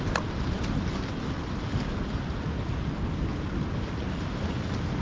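Steady rush of wind buffeting the microphone and sea surf washing against the rocks. There are a couple of sharp handling clicks right at the start as the camera is set down.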